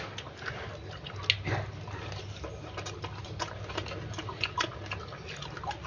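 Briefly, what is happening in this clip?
Close-up eating sounds of a person chewing food taken by hand, with many small, scattered mouth clicks and smacks over a low steady hum.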